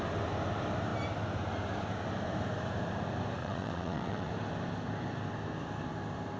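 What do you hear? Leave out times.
New Holland FX58 self-propelled forage harvester running under load while chopping maize, with the tractor hauling the trailer alongside. It is a steady low drone with a faint high whine, growing gradually fainter as the machines move away.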